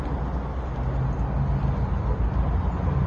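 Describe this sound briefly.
Steady low mechanical rumble of a running motor or engine, with a hum that swells and fades a few times.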